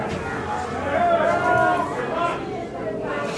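Indistinct chatter of people talking, their words not clear.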